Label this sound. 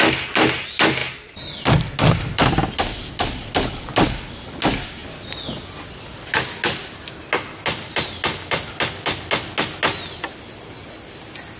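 hammer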